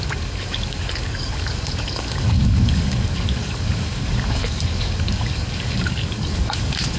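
Muddy pond water sloshing and dripping as a man's arms move through it, feeling under the water, with scattered small splashes and drips. It gets louder for a moment about two and a half seconds in.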